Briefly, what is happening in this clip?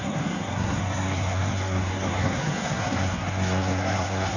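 Kubota rice combine harvester at work, its diesel engine running with a steady low hum under the broad noise of its cutting and threshing machinery as it harvests standing rice.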